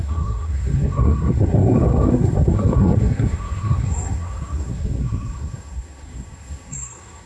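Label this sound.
reversing alarm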